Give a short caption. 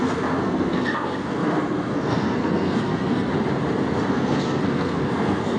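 Freight train flatcars rolling past, a steady rumble of steel wheels on the rails.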